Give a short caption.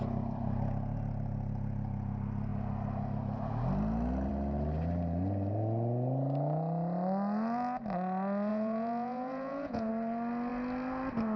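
Lamborghini Huracán's V10 idling.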